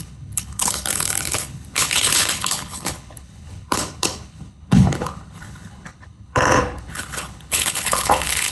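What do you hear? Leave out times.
Plastic and foil candy packaging being torn open and crinkled by hand.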